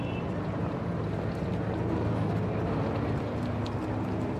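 Street traffic: a motor vehicle's engine running as it passes close, swelling to its loudest about halfway through and then easing off.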